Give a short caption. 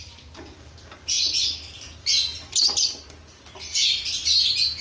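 Lovebird chirping in rapid high-pitched bursts, on and off, with short pauses between runs.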